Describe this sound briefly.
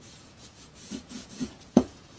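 Wiping freshly applied stain off a wooden board in repeated rubbing strokes, with a few sharp knocks.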